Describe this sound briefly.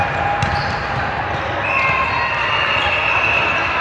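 Volleyball play on a gym court: sneakers squeaking on the floor in several long, steady squeals over general hubbub.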